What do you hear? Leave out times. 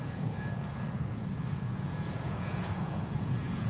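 Airbus A320's twin IAE V2500 turbofan engines running at high thrust during the takeoff roll: a loud, steady, deep roar with a thin whine on top.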